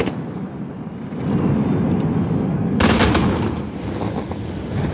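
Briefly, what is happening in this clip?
Daytime fireworks.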